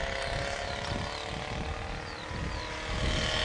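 Single-cylinder four-stroke Honda-clone engine of a homemade paramotor running steadily at flying power, its propeller drone heard from the ground as it flies overhead. The drone grows louder a little past two and a half seconds in.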